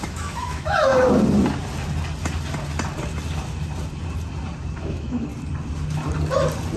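American bully puppies playing in wood shavings: one puppy gives a loud yelp about half a second in, and a shorter squeal comes near the end, over the soft rustle and patter of paws in the shavings.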